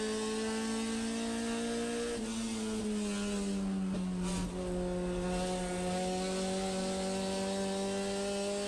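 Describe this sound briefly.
Onboard sound of a sport compact race car's engine at racing speed, heard from inside the car with steady wind and road noise.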